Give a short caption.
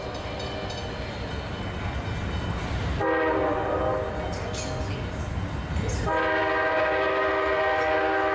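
Amtrak locomotive air horn blowing the grade-crossing signal: long, long, short, long, each blast a multi-note chord. Beneath it runs the steady low rumble of the approaching train.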